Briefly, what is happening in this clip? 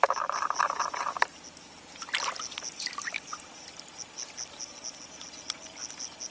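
Crickets or other insects chirping steadily.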